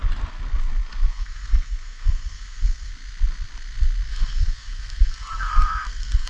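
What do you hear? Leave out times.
Wind buffeting the microphone of a camera worn by a skier gliding downhill, a gusty low rumble, over a steady hiss of skis running on groomed snow.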